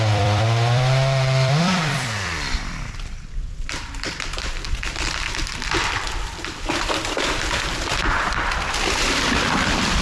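Stihl MS250 chainsaw running, rising in pitch about one and a half seconds in and then dying away. A felled pine tree then cracks and snaps repeatedly as it tips over, building to a rush of breaking branches near the end as it comes down.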